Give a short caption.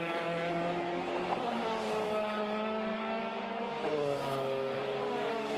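Endurance race cars running at speed, several engines heard at once, their pitch climbing and dropping over and over as they shift gears, brake and accelerate.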